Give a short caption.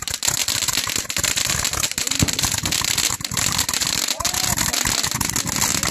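Hand-held bundle of cannon-style firework tubes firing continuously: a steady hiss of spraying sparks packed with dense, rapid crackling and popping.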